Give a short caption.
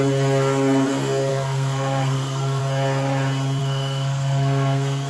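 Electric orbital sander running steadily with a low hum, its pitch shifting a little now and then as it is pressed on and worked across a plastic headlight lens.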